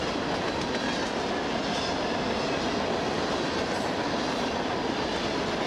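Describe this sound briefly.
Covered hopper cars of a long freight train rolling past close by: a loud, steady rumble of steel wheels on rail with a running clickety-clack over the rail joints.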